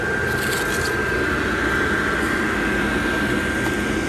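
The Gemmy airblown inflatable's built-in blower fan running steadily: a constant airy rush with a thin, steady high whine.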